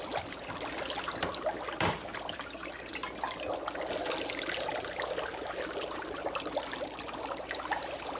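Dry ice bubbling and gurgling in a sink of water as the carbon dioxide comes off it, with one sharp knock about two seconds in.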